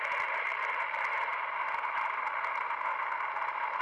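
Loud, steady static hiss, like an untuned radio, holding level without a break.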